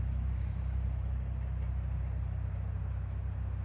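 Big diesel engine running steadily as a low, even drone, sounding like a bulldozer.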